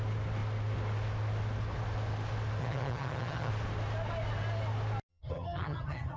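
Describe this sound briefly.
Small passenger boat's motor running steadily at speed, loud.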